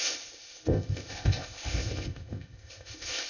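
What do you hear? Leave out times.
Plastic shopping bag rustling and crinkling while items are put into the plastic drawers of a refrigerator's freezer.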